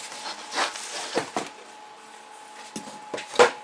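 Cardboard box and packaging being handled: a few short knocks and rustles of cardboard flaps and bubble wrap, the sharpest about three and a half seconds in, over a faint steady high hum.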